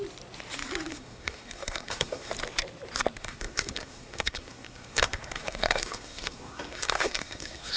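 Thin Bible pages being turned and leafed through, paper rustling and crinkling in irregular bursts. A short bird trill near the end.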